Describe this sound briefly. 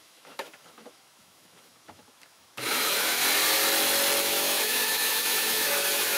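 Corded Skil jigsaw cutting a circular hole in a plastic cooler lid. It runs in three goes.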